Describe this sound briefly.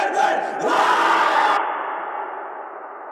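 A group of young men shouting together in a huddle, a team cheer with several sharp accents.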